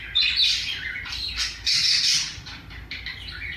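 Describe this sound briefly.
Pacific parrotlet chirping and squawking: clusters of short, high, harsh calls that keep coming with only brief pauses.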